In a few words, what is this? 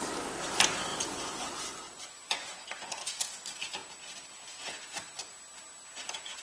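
rivet gun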